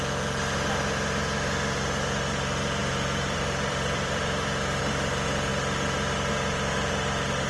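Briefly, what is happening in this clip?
Truck-mounted telescopic crane's diesel engine running steadily while it holds a long steel arch truss on its hook.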